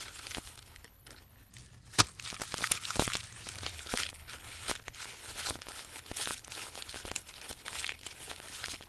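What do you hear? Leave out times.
Giraffe stripping leaves and twigs from tree branches and chewing them: an irregular run of soft tearing, crackling and rustling.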